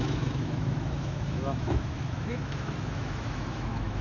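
Steady low hum of an idling car engine over street traffic noise, with a few faint clicks and knocks.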